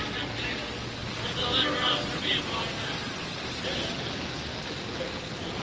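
City traffic on a rain-wet street: cars driving past with tyres on wet pavement. A short car-horn toot sounds right at the start.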